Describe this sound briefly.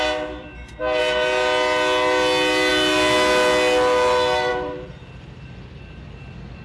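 GE AC44CW diesel locomotive's air horn blowing three long blasts, each a chord of several notes, with short breaks between. After the horn, the locomotive's engine and wheels rumble more quietly as it comes up and passes.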